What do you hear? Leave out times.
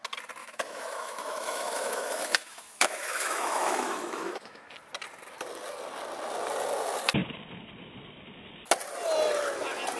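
Skateboard wheels rolling on asphalt, broken by several sharp clacks of the board's tail popping and the deck landing, as the skater pushes up to ollie over a row of decks and people.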